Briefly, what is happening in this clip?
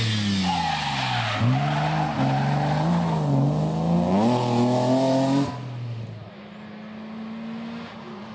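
A BMW E30 rally car driven hard through a bend, its engine revving up and down sharply with throttle and gear changes.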